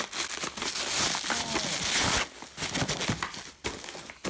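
Plastic bubble wrap being pulled open and crumpled by hand, making a loud, dense crackling. The crackling is continuous for about the first two and a half seconds, then comes in scattered crackles.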